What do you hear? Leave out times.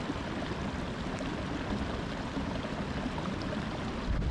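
Steady rush of running water, even and unbroken.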